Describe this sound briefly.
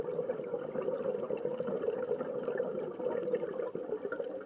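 Underwater bubbling from a scuba diver's exhaled air.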